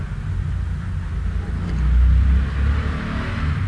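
A low background rumble that swells a little about halfway through and then eases off.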